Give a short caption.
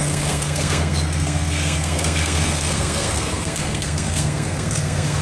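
Pressure washer running.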